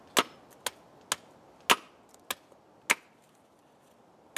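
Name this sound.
machete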